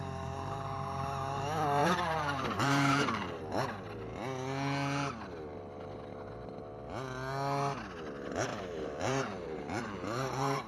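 Small two-stroke gas engine of a Redcat Rampage MT V3 1/5-scale RC monster truck, revved up and let off again and again as it is driven over dirt. The loudest burst of revs comes about two and a half seconds in.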